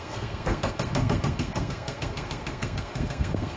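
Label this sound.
stencil dabbing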